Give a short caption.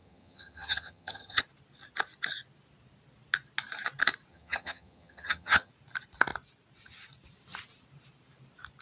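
Trauma shears being handled and put into their belt holster: irregular clicks, scrapes and rustles.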